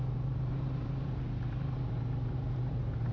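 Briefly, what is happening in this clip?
Off-road vehicle engine running steadily under load.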